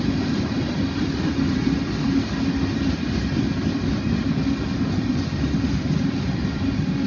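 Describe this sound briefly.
Freight train cars rolling past at a steady speed: a continuous rumble of steel wheels on the rails with the clickety-clack of wheels over rail joints, evenly loud throughout.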